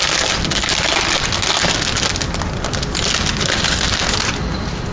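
Clear plastic sleeve of paperwork crinkling as it is handled and opened. The crinkling is strongest in the first couple of seconds and fades near the end.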